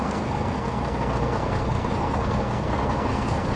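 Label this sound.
truck engine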